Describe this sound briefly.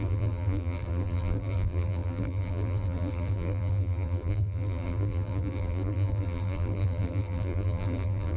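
Loud, steady low rumble of wind and road vibration picked up by a seat-post-mounted GoPro Hero 2 in its housing on a moving bicycle.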